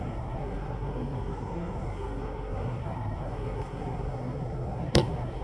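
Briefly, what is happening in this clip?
A car's engine idling, heard inside the cabin: a steady low hum and rumble.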